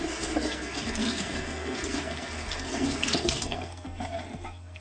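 Kitchen tap running into a sink while hands are washed, shut off about four seconds in.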